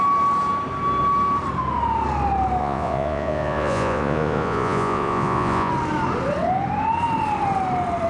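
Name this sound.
fire truck siren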